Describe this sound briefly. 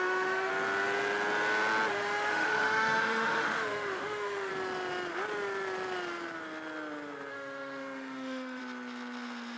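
Sport motorcycle engine at high revs, heard onboard with wind rush.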